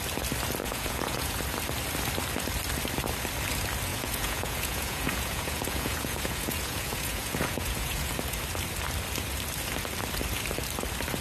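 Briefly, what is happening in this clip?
Steady rain falling through woodland, with many sharp, irregular drop impacts close by over a constant hiss.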